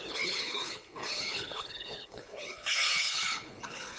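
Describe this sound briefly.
Several young pigs squealing at once in loud, overlapping bursts.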